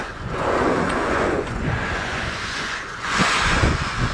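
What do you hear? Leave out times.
Wind buffeting the camera microphone while skiing downhill, with skis hissing and scraping over packed snow.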